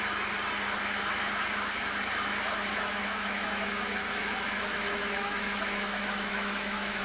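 Fire truck engine running steadily with a constant drone, driving its pump to feed the hoses.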